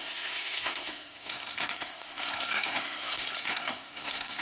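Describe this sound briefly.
Sheet-metal stamping press running a progressive deep-drawing die for pen and pencil cases.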